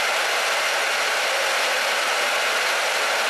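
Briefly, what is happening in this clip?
Steady, even rushing hiss of water flowing through the inline pipe turbine's pipework, with no low rumble and no change throughout.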